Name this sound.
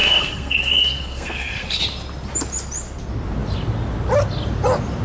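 animal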